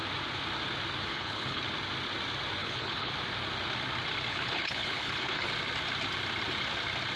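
Tractor engine running steadily as it pulls a plough along the furrow. A single sharp click about five seconds in.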